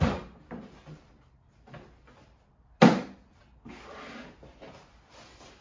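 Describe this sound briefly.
Knocks and thuds from a 2x4-framed workbench with a plywood top as a person leans on it and climbs up onto it. Four loud thuds among smaller knocks.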